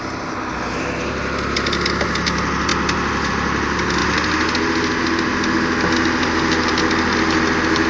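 Jitney engine running and growing steadily louder, with a scatter of sharp clicks over the engine noise in the first half.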